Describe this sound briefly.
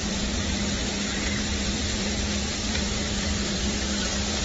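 Ice pellets (sleet) falling with a steady pattering hiss.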